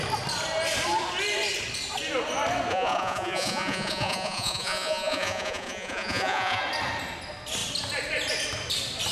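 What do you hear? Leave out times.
A basketball being dribbled and bouncing on a hardwood gym floor amid players' and spectators' shouting and chatter, echoing in a large hall. Late on, a short high whistle sounds.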